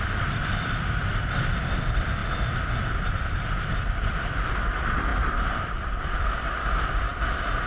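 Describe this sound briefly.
Steady wind buffeting the microphone: a low rumble under a constant hiss.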